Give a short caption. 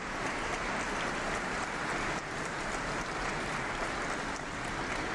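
A large seated audience applauding.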